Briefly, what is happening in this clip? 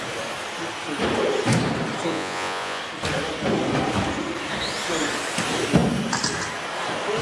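A pack of electric 2WD RC buggies racing together: the motors and gears whine, rising and falling over and over as the cars accelerate and brake, with sharp knocks from cars landing jumps and striking the track.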